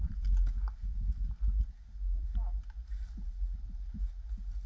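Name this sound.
motorcycle engine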